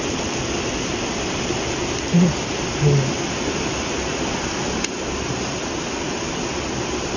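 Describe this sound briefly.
Steady sizzling hiss of a paratha frying in oil in an aluminium pan over a wood fire.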